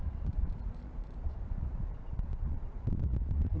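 Low, gusting rumble of wind on the microphone over outdoor street background noise, swelling about three seconds in.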